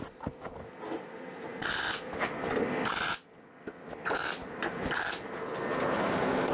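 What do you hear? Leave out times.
Electric welder laying short tack welds on thin sheet steel.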